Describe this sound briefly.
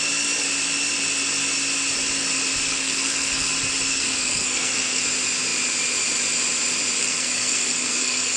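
Ninja blender running steadily with its stacked blades churning bananas and milk into a thick whip, its motor head held down by hand. It makes an unbroken motor whine with fixed high tones.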